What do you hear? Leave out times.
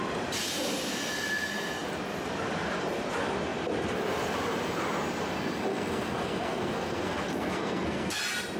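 Freight train of covered hopper cars rolling past close by: a steady, loud rumble and clatter of steel wheels on the rails.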